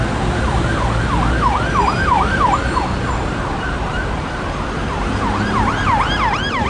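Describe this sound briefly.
Road traffic rumble with an emergency vehicle siren in a fast yelp.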